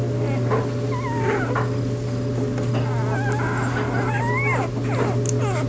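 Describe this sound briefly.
Newborn Bernese Mountain Dog puppies whimpering, with many short, high squeaks that rise and fall in pitch, over a steady low hum.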